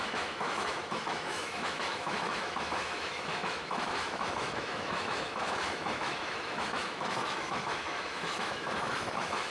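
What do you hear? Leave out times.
Long freight train of container and tank wagons rolling past close by, its wheels clicking steadily over rail joints.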